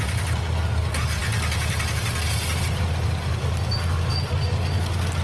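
Rock-racing buggy's engine running steadily at low throttle as the buggy crawls up a steep rutted dirt climb.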